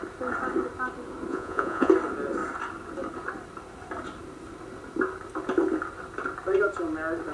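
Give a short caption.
Muffled, unintelligible voices from a VHS home video playing through a television's speaker and picked up by a phone. The sound is thin and narrow in range, with a few short clicks.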